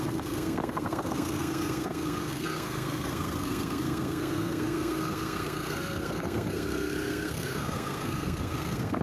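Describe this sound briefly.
Motorcycle engine running while the bike is ridden along a dirt track, its pitch rising and falling with speed, over a steady rush of wind and road noise.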